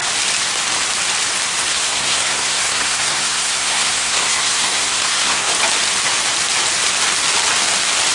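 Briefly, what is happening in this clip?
Steady rainfall: an even hiss of rain with many fine individual drop ticks through it, holding constant without a break.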